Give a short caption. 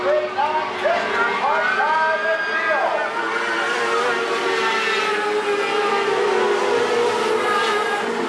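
A pack of modlite race cars running laps on a dirt oval, several engines at high revs, their pitch rising and falling as they go through the turns and down the straights.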